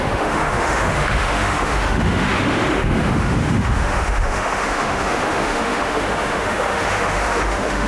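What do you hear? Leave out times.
Sea waves washing and breaking against rocks, a steady surf with wind buffeting the microphone.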